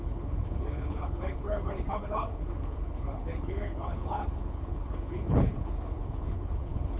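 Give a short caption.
Steady low rumble and wind noise on the open deck of a cargo ship under way.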